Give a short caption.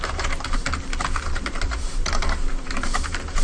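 Typing on a computer keyboard: a steady run of key clicks.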